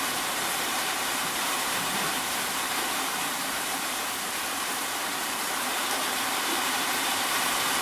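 Steady downpour of heavy monsoon rain, an even hiss with no thunder standing out.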